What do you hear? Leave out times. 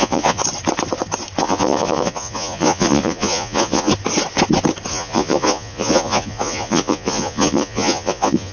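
Hand kneading and squeezing mashed potato dough in a stainless steel bowl.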